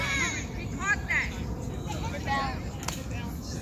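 Distant voices calling across a baseball field over a steady low rumble, with one sharp click about three seconds in.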